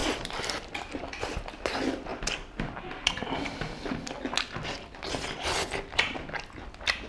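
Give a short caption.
Two people eating chicken and rice by hand: irregular wet chewing, biting and lip-smacking clicks, with fingers working rice against the plates.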